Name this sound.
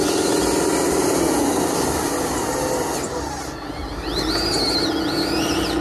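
RC bulldozer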